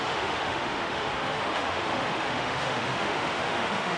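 Steady rush of a creek flowing over rocks, an even noise with no breaks.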